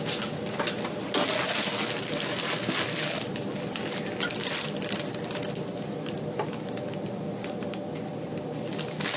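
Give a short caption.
Clear plastic barrier bag over a dental X-ray tube head crinkling as the tube head and its cone are handled and moved into position. It comes in two spells of crackling.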